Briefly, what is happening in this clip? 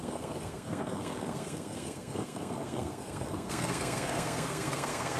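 Aircraft and flight-deck noise from a warship.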